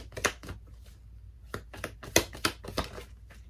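Tarot cards being handled and laid down: a string of light, irregular clicks and taps, a few a second.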